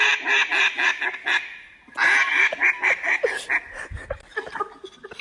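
Duck call blown in two runs of rapid quacks, one after the other, heard over a video call through laptop speakers.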